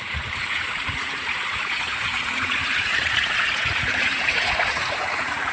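Running water, a steady rush that swells a little around the middle, with low thuds on the microphone.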